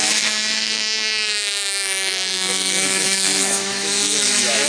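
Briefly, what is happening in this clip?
Small two-stroke glow engine (OS .25 LA) of a Brodak Ringmaster control-line model plane running at full throttle as it circles the pilot.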